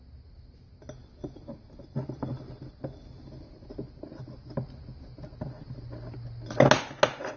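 Light clinks and taps of an aluminium transmission part shifting on a steel workbench as a seal is worked onto it by hand, with a cluster of louder metallic clatters about six and a half seconds in.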